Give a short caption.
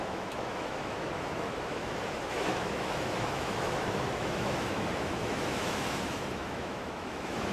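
Ocean surf: waves breaking and washing up the shore in a steady rushing wash.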